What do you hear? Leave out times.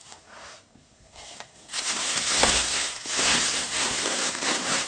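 Rustling, crinkling noise of something dry being handled or torn, with scattered sharp clicks.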